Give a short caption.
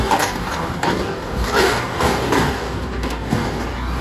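Peterbilt garbage truck with an Amrep automated side-loader: the diesel engine runs throughout while the hydraulic arm works, with repeated clanks and hydraulic noise as it grabs and lifts a cart.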